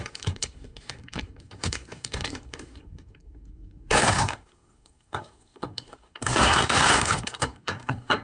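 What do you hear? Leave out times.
Crinkling and rustling with scattered clicks, coming in irregular bursts.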